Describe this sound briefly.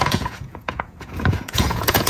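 Handling of a clear plastic sheet of repositionable stickers: the sheet crinkling and stickers peeling off and being pressed on, in irregular bursts with small clicks and taps.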